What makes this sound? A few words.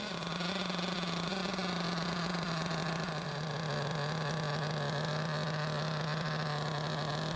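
nitro engine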